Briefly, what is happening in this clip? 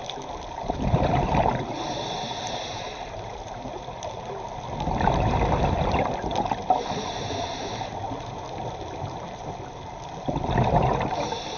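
Scuba diver breathing through a regulator, heard underwater.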